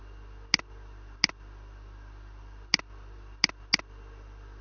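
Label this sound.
computer mouse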